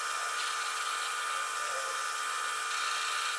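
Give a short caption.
Atlas metal lathe running under power during a thread-cutting pass at 16 threads per inch, its gear train and lead screw giving a steady whir made of several constant tones.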